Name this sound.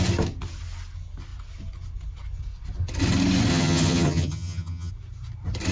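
sewing machine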